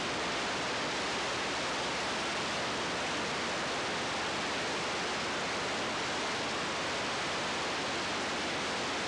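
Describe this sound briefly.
A faint low hum.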